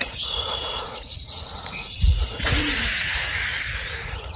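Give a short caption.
Pond-side outdoor ambience.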